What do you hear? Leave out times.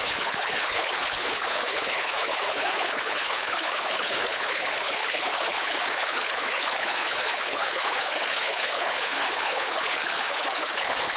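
Shallow river riffle running over rocks close by: a loud, steady rush of water.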